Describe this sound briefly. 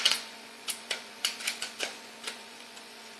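Plastic snap clips of a Lenovo IdeaPad S10-3s netbook's case clicking and popping as the top cover is pried off the base: scattered sharp clicks.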